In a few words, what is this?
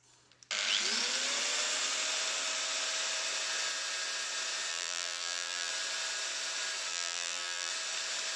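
angle grinder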